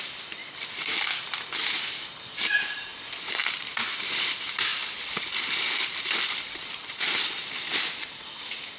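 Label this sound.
chopping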